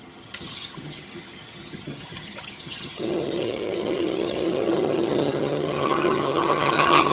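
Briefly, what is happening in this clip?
Kitchen tap running into a rice cooker's inner pot in a stainless steel sink to rinse rice.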